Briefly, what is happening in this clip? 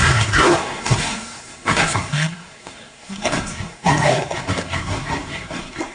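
A person's voice speaking in several short phrases with brief pauses, the words unclear.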